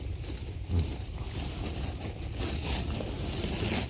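Rustling and crinkling of bags and packs being rummaged through by hand, irregular and growing louder toward the end.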